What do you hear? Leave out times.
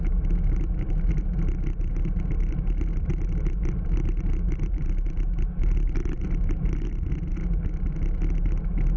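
Steady, loud wind rumble on an action camera's microphone from riding a bicycle at speed, heaviest in the low end and unbroken throughout.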